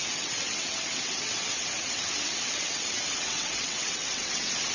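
Waterfall pouring straight down onto a person sitting beneath it: a loud, steady rush of falling and splashing water.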